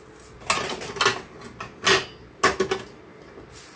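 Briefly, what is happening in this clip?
Clear plastic pouring shield being fitted onto a KitchenAid stand mixer's stainless steel bowl: a string of irregular plastic clicks and knocks.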